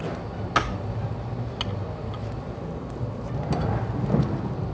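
Metal tongs and utensils clicking against a tabletop grill and dishes: a few sharp clicks, the loudest about a second in, over a low steady hum.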